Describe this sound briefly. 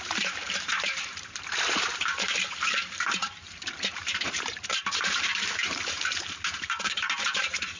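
Live prawns and small fish flapping and flicking in shallow water inside a hauled-in cast net: a dense, irregular patter of small splashes and sharp water flicks.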